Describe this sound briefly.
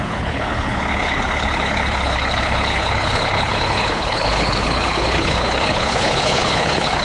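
1992 Ford LTL9000 tri-axle dump truck's diesel engine idling steadily, with a high whine that comes and goes several times.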